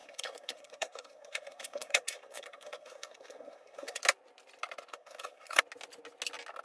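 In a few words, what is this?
furniture assembly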